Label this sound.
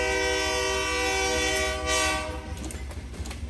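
freight train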